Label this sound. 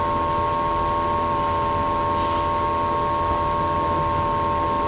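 electrical hum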